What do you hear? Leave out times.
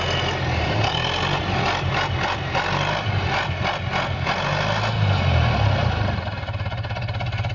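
UTB U650M tractor's four-cylinder diesel engine running at idle, still cold after its first start in three months.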